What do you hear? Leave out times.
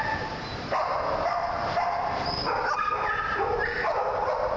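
A group of small dogs barking and yipping without a break, their calls overlapping one another.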